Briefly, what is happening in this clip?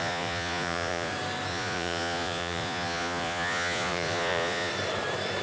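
Shark DuoClean Powered Lift-Away upright vacuum cleaner running steadily, its powered brush head being pushed over carpeted stair treads. A constant motor whine drifts slightly up and down in pitch as the head moves.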